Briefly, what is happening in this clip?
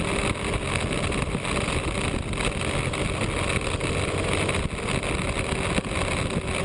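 Motorcycle engine running at road speed under heavy wind rush on the microphone.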